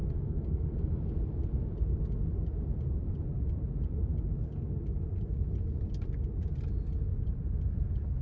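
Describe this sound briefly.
Car driving at motorway speed on a wet road: a steady low engine and drivetrain drone over tyre and road noise.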